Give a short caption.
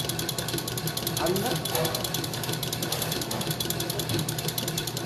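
Electric mixer motor running steadily with a fast, even pulsing hum.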